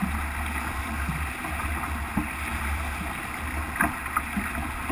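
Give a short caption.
A small okoumé-plywood sailboat sailing close-hauled, with a steady rush of water along the hull and a low wind rumble on the microphone.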